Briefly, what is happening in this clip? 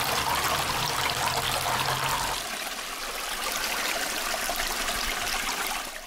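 Water from a homemade tabletop waterfall fountain trickling and splashing down its rock wall into the glass fish tank.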